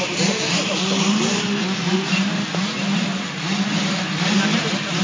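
A full start gate of motocross bikes revving together, many engines rising and falling over one another without a break, as the riders hold them up at the line before the gate drops.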